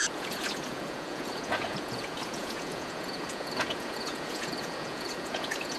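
Steady soft hiss of water, with a few faint taps.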